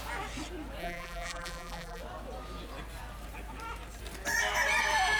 Heygate Bank, Pickering, UK - Rosedale Show ... the fur and feather tent ...
Inside the fur and feather tent ... open lavaliers clipped to baseball cap ... background noise from voices ... creaking marquee ... and the ducks ... chickens and other animals present ...
19 August 2017